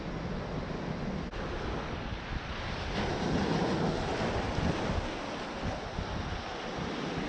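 Ocean surf breaking and washing over boulders, a steady rushing wash that swells louder about three seconds in, with wind buffeting the microphone.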